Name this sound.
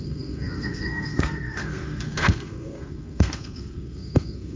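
hand tamper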